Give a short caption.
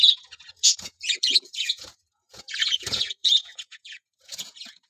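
Budgerigars chirping and chattering in repeated bursts with short pauses, with squawks mixed in.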